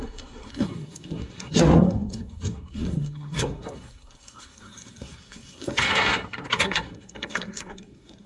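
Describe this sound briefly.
Ratchet chain load binder being cranked loose.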